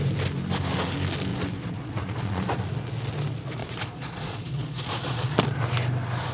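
Hands squeezing and crumbling a soaked, gritty block in a basin of water: a continuous wet, crunchy crackle of grains grinding and squelching, with a few sharper clicks, the clearest about five and a half seconds in and again near the end.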